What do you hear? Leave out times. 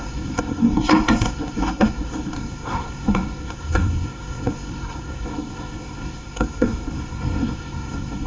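Sharp clicks and knocks of hard hermit crab shells being handled in the tank.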